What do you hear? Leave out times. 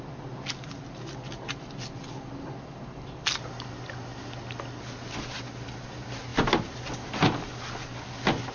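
Pizza-kitchen food-prep sounds.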